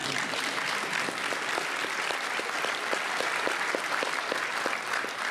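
Audience applauding, a dense steady clatter of many hands clapping, beginning to die away near the end.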